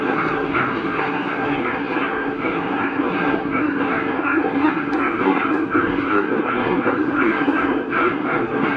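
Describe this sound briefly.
Lionel O-gauge model trains running on the layout's track: a steady whirring of motors and wheels on the rails.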